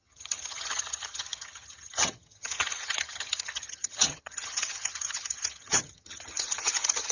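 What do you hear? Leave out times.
Crunchy green slime being pressed and kneaded by fingers, giving a dense run of crackling and crunching, with four louder pops along the way.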